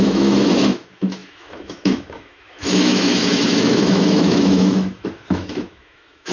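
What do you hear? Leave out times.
Milwaukee cordless drill driver spinning a Malco TurboShear attachment, its blades cutting along a corrugated metal siding panel.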